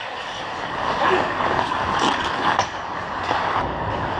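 Ice hockey play around the goal: skate blades scraping on the ice, with several sharp knocks of sticks and puck.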